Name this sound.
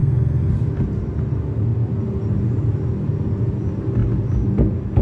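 machine hum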